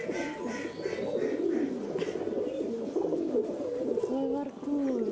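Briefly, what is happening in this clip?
Several domestic pigeons cooing, their low warbling coos overlapping almost without pause.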